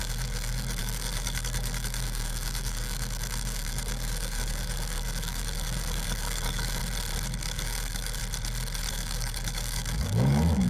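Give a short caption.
Sea-Doo XP jet ski engine idling steadily.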